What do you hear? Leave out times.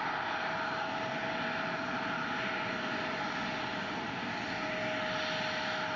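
Airliner engines running steadily: a constant whine over an even rushing noise.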